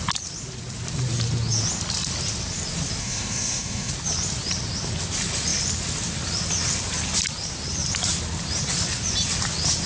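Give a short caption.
Outdoor woodland ambience over dry leaf litter: a short high chirp repeats over and over above a low steady hum. A few sharp crackles of dry leaves as the macaques move come through.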